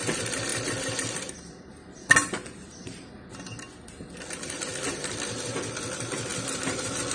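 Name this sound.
sewing machine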